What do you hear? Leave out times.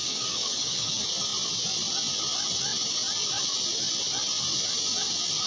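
A steady high-pitched hiss.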